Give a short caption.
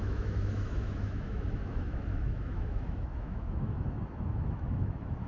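City street traffic.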